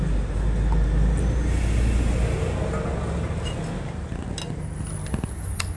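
A slotted metal spoon lifting blanched spinach out of hot water and knocking against a steel bowl, with a couple of sharp clinks near the end. Under it is a low rumble that fades away about halfway through.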